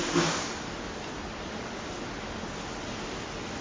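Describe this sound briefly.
Steady hissing noise.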